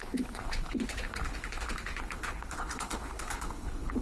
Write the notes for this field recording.
hydrophones & stereo microphone